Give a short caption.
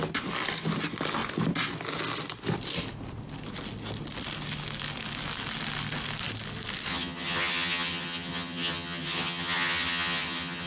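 Slime being stretched, squeezed and pulled apart by hand. First comes quick crackling from a beaded clear slime.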